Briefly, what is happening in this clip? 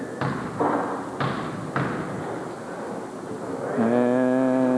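A basketball bounced on a hardwood gym floor, about five separate thuds echoing in the gym, as a player dribbles at the free-throw line before shooting.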